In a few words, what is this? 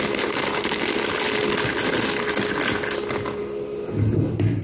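plastic bag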